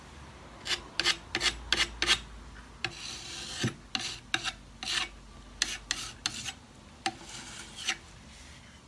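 Metal putty knife scraping and smearing paint across a painted wooden drawer front, a dozen or so short, irregular scraping strokes that die away near the end.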